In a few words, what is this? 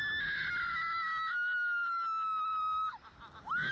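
screaming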